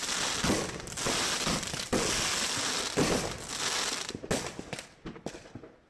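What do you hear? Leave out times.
Aerial fireworks bursting overhead.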